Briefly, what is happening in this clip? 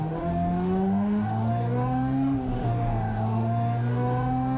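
Honda Civic rally car's four-cylinder engine at full throttle, heard from inside the cabin: the revs climb and drop sharply at each upshift.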